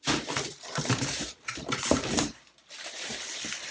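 Cardboard box and plastic wrapping being handled and moved about: rustling and scraping, loudest in the first half.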